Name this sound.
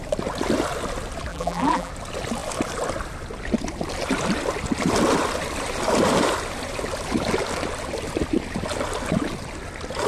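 lapping water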